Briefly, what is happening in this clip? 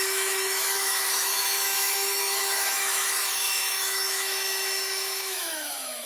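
Ginzzu cordless handheld vacuum cleaner switched on.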